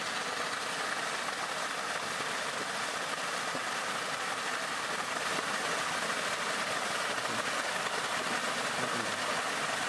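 A steady, heavy stream of water gushing from a large irrigation pipe and splashing onto a metal plate and the wet ground below.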